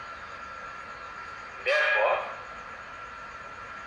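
A single short, loud animal call about two seconds in.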